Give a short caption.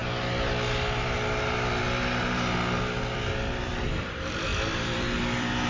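An engine running steadily at a constant pitch.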